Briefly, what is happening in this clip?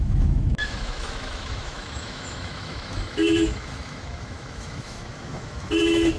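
Road and engine noise of a car driving, heard inside the cabin.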